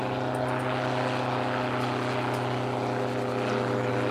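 ELA 10 Eclipse gyrocopter in flight: its turbocharged Rotax 914 four-cylinder engine and pusher propeller running at a steady, even pitch.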